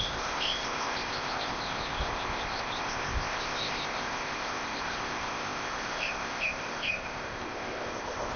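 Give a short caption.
Woodland ambience: a steady rustling hiss of leaves with small birds singing.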